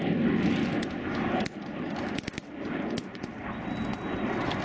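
Scattered sharp cracks of gunfire over a steady low engine rumble. A thin high whine comes in about four seconds in.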